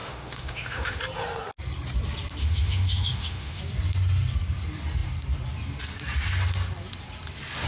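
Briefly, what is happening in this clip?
Metal spoon clicking and scraping against a thin aluminium can while scooping and stirring beaten egg, over a steady low rumble.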